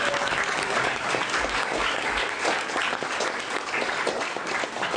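Audience applauding, many people clapping at once, easing off near the end.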